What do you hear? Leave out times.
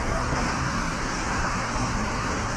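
GE90 turbofan engines of a Boeing 777-300ER at takeoff power: a steady, dense jet noise that fades gradually as the airliner accelerates away down the runway on its takeoff roll.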